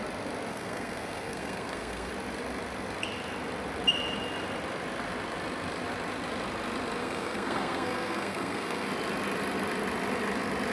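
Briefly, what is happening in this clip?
A steady machine hum with air noise.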